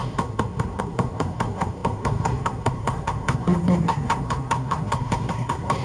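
Street drumming on a makeshift kit of plastic buckets and pans: a fast, even beat of about five strikes a second.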